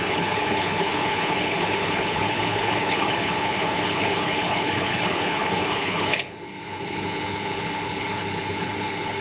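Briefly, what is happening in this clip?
Metal lathe running under power on a thread-cutting pass, its geared drive and leadscrew giving a steady whine.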